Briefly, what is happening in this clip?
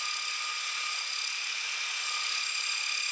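CNC milling spindle running with a small end mill cutting an aluminum plate: a steady whine with cutting noise.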